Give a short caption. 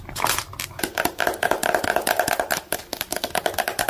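Plastic packaging crinkling and rustling as it is handled, in several bouts with short pauses between them.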